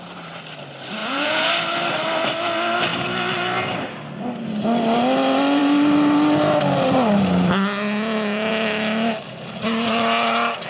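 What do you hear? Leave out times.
Rally cars at full throttle on a gravel stage, the engine note rising through each gear and dropping at every shift.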